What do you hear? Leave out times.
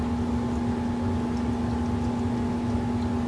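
Steady mechanical hum of a workshop machine, a low drone carrying a few fixed tones, over rear differential gear oil draining in a thin stream into a metal drain pan, with a few faint drips.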